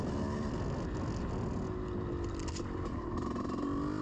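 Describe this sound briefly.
1986 Honda CR500's two-stroke single-cylinder engine running hard in a motocross race, its pitch rising and falling again and again as the throttle opens and shuts through the gears, over a steady rush of noise.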